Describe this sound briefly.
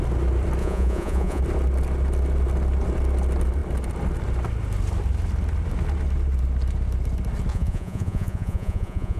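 Honda PCX160 scooter's single-cylinder engine running steadily as it is ridden, with a low rumble that eases a little a few times.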